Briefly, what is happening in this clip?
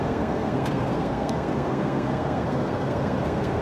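Steady rushing flight-deck noise of an Airbus A321 on final approach, unchanging throughout.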